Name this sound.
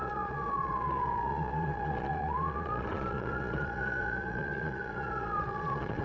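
siren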